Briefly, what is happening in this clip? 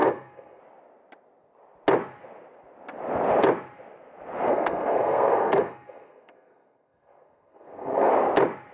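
Daytona Tactical AR-15 in .300 Blackout firing 150-grain rounds.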